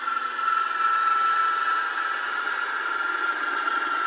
Kaliningrad, Russia, underwater recording of approaching boat
little motoric boat approaching. hydrophone recording
Kaliningrad, Kaliningradskaya oblast, Russia, 8 June